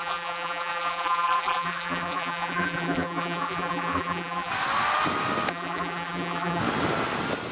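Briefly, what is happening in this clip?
Corded Dolmar electric chainsaw running at full speed and cutting into a beech trunk: a steady motor whine that dips slightly in pitch under load over the hiss of the chain in the wood.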